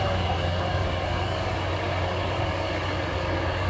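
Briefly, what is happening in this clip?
Shantui crawler bulldozer's diesel engine running steadily under load while pushing dirt, growing slowly louder.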